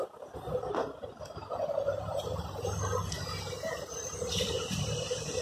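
Glossy pages of a large hardcover book being turned and riffled by hand, with a sharp tap about half a second in. A low hum runs underneath from about one and a half seconds in.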